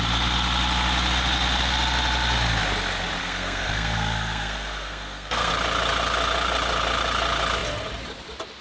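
Mercedes Sprinter van's engine running as the van drives slowly on a slippery snowy track, the engine note swelling and easing twice. About five seconds in it changes suddenly to a steadier running sound, which dies away shortly before the end.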